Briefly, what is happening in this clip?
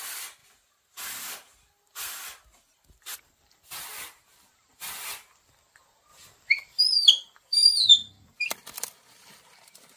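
Baby monkey giving high, whistle-like squeals that rise and fall in pitch.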